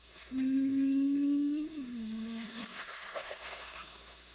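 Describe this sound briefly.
O-gauge toy train running on tinplate track, with faint clicks and a light rushing noise.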